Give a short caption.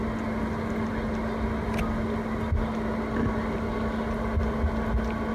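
Steady low electrical hum over faint background noise, broken by a few short low thumps.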